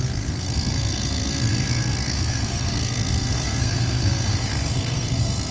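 Goodman gas furnace running with a steady mechanical hum. Its inducer motor is worn and noisy and due for replacement.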